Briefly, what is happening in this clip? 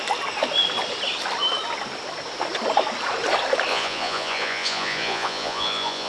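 Lake water lapping and trickling at the shore with a steady high-pitched drone behind it, and scattered short chirps throughout.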